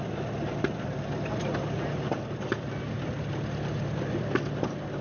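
Farmall tractor engine running steadily as the tractor drives slowly, with scattered sharp clicks over the hum.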